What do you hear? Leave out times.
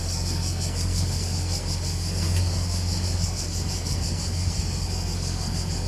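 Steady low hum of the yacht's engine running at low speed, under a loud, even buzzing of cicadas.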